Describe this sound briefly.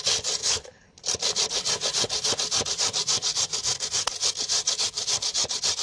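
Wood fire crackling loudly in a clay chulha.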